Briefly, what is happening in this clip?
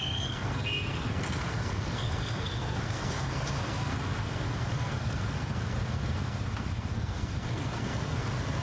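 Meat cleaver chopping roast pork on a thick wooden chopping block.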